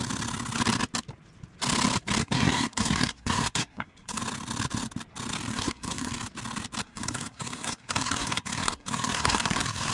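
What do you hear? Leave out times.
Coarse wood rasp scraping across blue extruded polystyrene foam in repeated, irregular strokes, rough-shaping a cowl plug down to a marked line.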